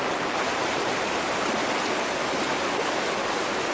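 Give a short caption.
Shallow, fast river water rushing over stones in a riffle: a steady, even rush that cuts in suddenly out of silence.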